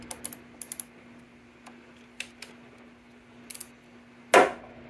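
Light clicks and taps of small parts being handled while a throttle linkage hook is fitted to the carburetor of a Vespa P200E, with one louder knock near the end. A steady low hum runs underneath.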